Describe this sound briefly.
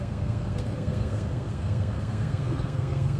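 Steady low rumble of street traffic, with a few light clicks of chopsticks and a spoon against a ceramic soup bowl.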